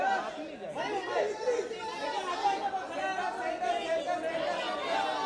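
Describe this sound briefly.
Many voices talking and calling out over one another: a pack of press photographers shouting for the posing actors' attention.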